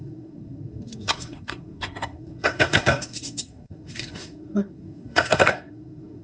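Sharp clicks and taps of a jar and utensil against a plastic food processor bowl as ingredients are added, coming in two quick rattling clusters about two and a half and five and a half seconds in, with a duller knock between them. A faint steady hum runs underneath.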